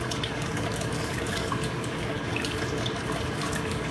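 Water running steadily through a blue bowl gold concentrator, swirling around the bowl and draining out its centre hole.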